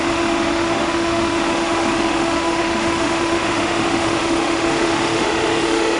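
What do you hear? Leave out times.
Large-scale radio-controlled Agusta A109K2 model helicopter hovering and descending to land, its motor and rotors making a steady whine.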